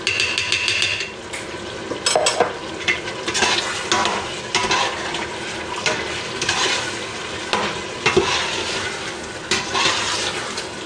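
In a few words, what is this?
stirring pot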